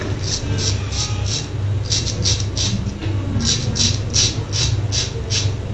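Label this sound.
safety razor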